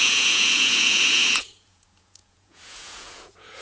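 Direct-lung draw on a Smok TF sub-ohm tank with its airflow fully open at 70 watts: a steady airy hiss of air rushing through the airflow slots, which stops suddenly about one and a half seconds in. A softer breathy exhale follows near the end.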